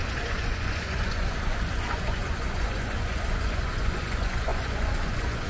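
Steady outdoor background noise with a low, uneven rumble underneath.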